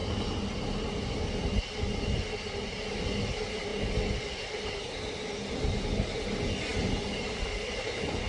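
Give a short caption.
Freight train of box wagons running past at speed: wheels clattering and rumbling on the rails, with a thin high squeal from the wheels.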